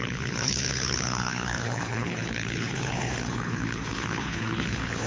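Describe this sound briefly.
Quad (ATV) engine running steadily and loud, close by, its pitch holding nearly even throughout.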